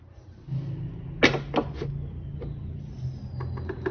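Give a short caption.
Silicone whisk stirring a milk mixture in a pot: irregular liquid sloshing and splashing.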